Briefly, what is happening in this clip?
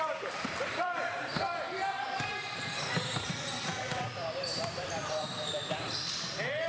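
Game sounds echoing in a large gym: a basketball dribbling on the hardwood floor, with many short, sharp sneaker squeaks and indistinct shouts from players and onlookers.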